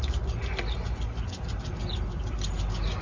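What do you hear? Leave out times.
Plastic shaker of grated Parmesan cheese being shaken over a bowl of pasta: a quick, irregular patter of small ticks as the cheese rattles in the container and falls through the lid's holes. A low steady hum runs underneath.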